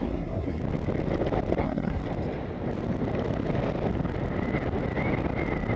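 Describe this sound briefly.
Wind rushing over the microphone of a head-mounted camera as a skier runs downhill.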